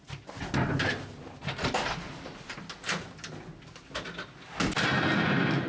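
An interior door being worked: a run of clicks and knocks, then a loud bang about four and a half seconds in, followed by a rushing noise that fades within a second and a half.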